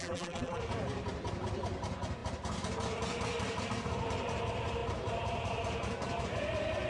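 Vintage tractor engine running with a steady, rapid beat of exhaust pulses, a little harder for a moment about half a second in.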